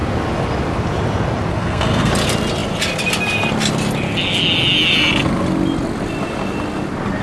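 Busy street ambience: steady traffic noise with scattered clatter, and a brief high-pitched sound about four and a half seconds in.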